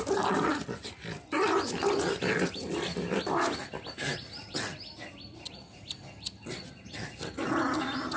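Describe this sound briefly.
Two small dogs growling in short, irregular bursts as they play-fight.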